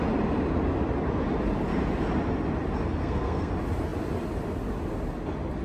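R46 subway train pulling into an underground station: a steady, loud rumble of wheels and traction motors on the rails that eases off a little as the train slows alongside the platform.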